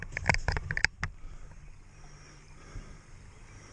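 A quick run of sharp taps and splashy clicks in the first second or so, as a trout thrashes in a landing net and the net and gear are handled. After that there is a quieter, low rustle of handling.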